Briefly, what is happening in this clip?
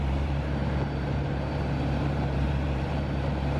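Perkins diesel engine of a Kramer 808 wheeled excavator running steadily as the machine drives slowly.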